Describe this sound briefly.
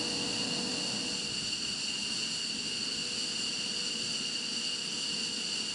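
F-15E Strike Eagle jet engines running on the ground with a steady high-pitched whine.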